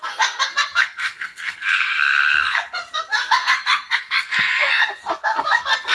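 People laughing and giggling in quick, high-pitched bursts, with a longer held squeal about two seconds in.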